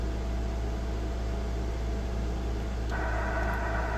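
A steady low hum with a faint hiss while the Yaesu FT-891 transceiver restarts after shutting itself off on transmit. About three seconds in, the receiver's hiss comes back up in the radio's speaker.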